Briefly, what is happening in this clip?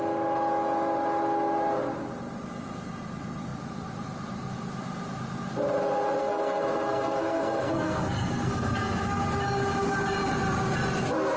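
CSX diesel locomotive's air horn sounding a series of long and short blasts as a freight train approaches.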